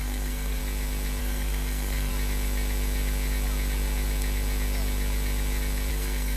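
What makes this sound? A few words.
mains hum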